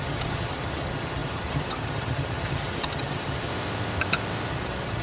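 A few faint, scattered computer mouse clicks, spaced irregularly about a second apart.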